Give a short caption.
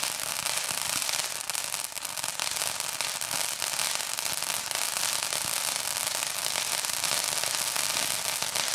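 Brothers 'Dark Science' firework fountain burning.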